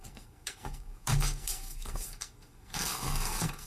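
A cardboard box being handled and opened by gloved hands: scattered clicks and knocks, a dull thump just over a second in, and a scraping rustle around three seconds in as the box's tape seal is broken.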